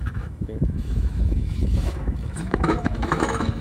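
Handling noise from a camera carried at a BMX bike's handlebar: a steady low rumble with scattered small clicks and knocks. Faint voices come in about three seconds in.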